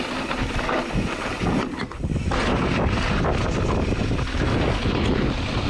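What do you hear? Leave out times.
Wind buffeting an action camera's microphone during a fast mountain bike ride on dirt singletrack, over the noise of the 2016 Ibis Mojo HD3's tyres rolling on the trail and frequent knocks and rattles from the bike hitting bumps.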